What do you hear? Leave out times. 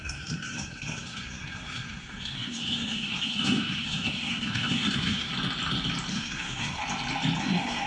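Urine streaming into glass specimen containers, with a ringing tone that slides slowly downward as the glasses fill.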